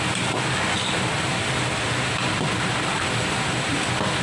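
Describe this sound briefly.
Metal ladle stirring thick, bubbling chocolate rice porridge (champorado) in a steel pot. It knocks sharply against the pot a handful of times, over a steady hiss.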